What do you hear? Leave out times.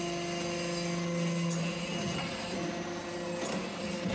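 Hydraulic metal-chip briquetting press running: a steady hum from its hydraulic power unit, with sharp knocks and clunks as the press cycles and pushes out briquettes.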